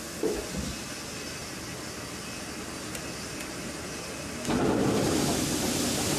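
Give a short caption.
Barley pouring in a steady stream from a tipper trailer's tailgate grain chute into an intake pit, a continuous rushing hiss.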